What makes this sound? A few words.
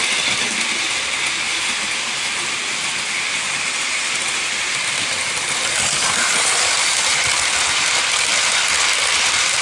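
model train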